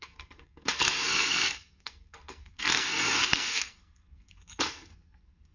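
Cordless drill driving a 5 mm hex bit, run in two short bursts of just under a second each to undo the Allen-key bolts of a two-piece wheel rim. Small clicks of metal parts being handled come between the bursts, and there is a brief sound near the end.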